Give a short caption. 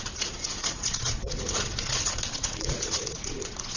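Small plastic accessory bags crinkling and rustling as hands handle them, faint and irregular.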